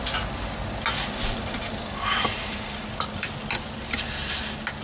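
Small hard plastic clicks and taps from the parts of a dome CCTV camera being handled and fitted together on a wooden board: one sharp click about a second in, then a run of lighter ticks in the second half, over a steady low hum.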